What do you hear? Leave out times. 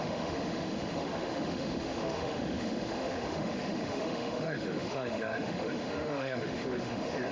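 Empty crude oil tank cars of a BNSF freight train rolling past: steady, loud noise of steel wheels on rail.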